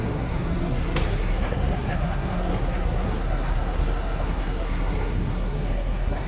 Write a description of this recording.
Se escucha los grillos, personas hablando, el sonido de bus, personas aplaudiendo. Se escucha un motor y un objeto caerse.